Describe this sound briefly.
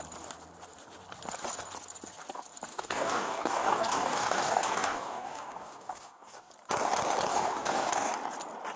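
A police officer running on foot, his footsteps and duty gear knocking and rattling against a body-worn camera.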